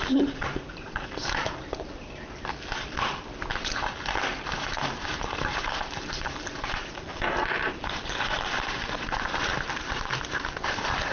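A duct-taped padded paper mailer being torn and peeled open by hand: a dense run of crackling and crinkling from the tape, paper and packing, with bubble wrap handled near the end.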